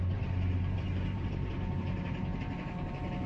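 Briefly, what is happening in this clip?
A ferry's engines droning steadily: a deep hum with a few steady higher tones over a rushing noise.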